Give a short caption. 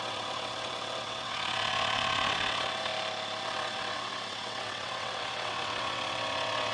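Dremel Moto-Saw scroll saw running at about half speed, its reciprocating blade cutting a notch in a small wooden strip. A steady motor hum runs throughout.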